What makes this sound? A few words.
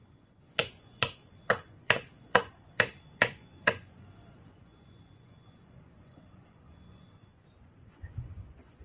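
hammer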